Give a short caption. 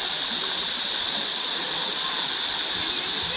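Evening insect chorus: a steady high buzz that holds even throughout.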